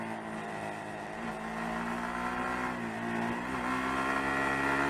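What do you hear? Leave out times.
Suzuki GSX-R150's single-cylinder engine pulling the bike through a series of mountain-road bends, its pitch rising and falling again and again as the rider works the throttle. A few short dips in revs come between the pulls.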